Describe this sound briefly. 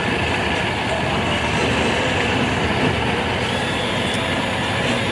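Steady running of boat outboard motors at low speed, an even hum with no clear changes.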